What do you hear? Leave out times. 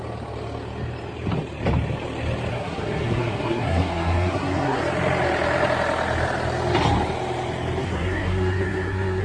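Farm tractor's diesel engine running loudly, the tractor working up close with its front-loader bucket lowered to the ground.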